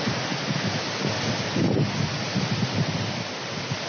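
Hurricane wind gusting through palm trees and bush, a steady rush with gusts buffeting the phone's microphone, strongest about two seconds in.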